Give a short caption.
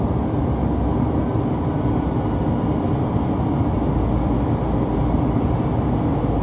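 Steady cabin noise of a Boeing 737-700 in flight, heard from a seat beside its CFM56-7B turbofan: engine and airflow noise.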